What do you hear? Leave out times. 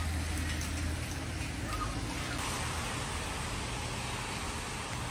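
Street traffic on a wet road: a car's low engine rumble.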